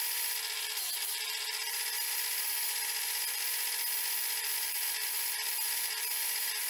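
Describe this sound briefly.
Motor-driven stitched cotton buffing wheel spinning with a steady whine while a desert ironwood burl knife handle is pressed against it and buffed.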